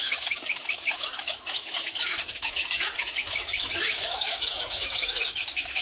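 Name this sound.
animal calls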